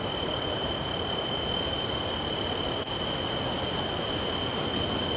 Pedra Bonira, Rio de Janeiro - Small wood at night close to Rio de Janeiro (on the way to Pedra Bonita)
On the way to Pedra Bonita, very close from Rio de Janeiro, the night is arriving, some crickets and a light wind in the trees (with some squeaking wood). A few birds sometimes. Recorded by a MS Setup Schoeps CCM41+CCM8 in Cinela Zephyx Windscreen. Recorder Sound Devices 633.